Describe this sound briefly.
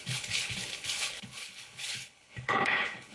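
Wooden rolling pin rolling over dough wrapped in plastic wrap on a countertop: soft, uneven bumps with a light plastic rustle.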